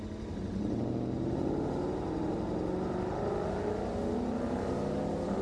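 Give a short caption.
Motorcycle engine running steadily.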